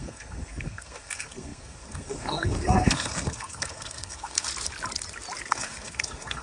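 Water trickling and splashing off a wire crab ring net as it is hauled up out of the water with blue crabs in it, with scattered small clicks and a louder splash about three seconds in.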